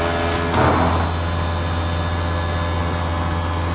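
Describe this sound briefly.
A 12-volt car roof AC circulating blower (Jet Air) running steadily with a low electric hum and a set of steady whirring tones, partly from the housing vibrating against the tabletop.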